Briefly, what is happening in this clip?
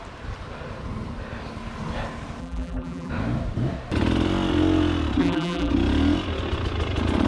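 Enduro motorcycle engine running off-road with the throttle worked on and off.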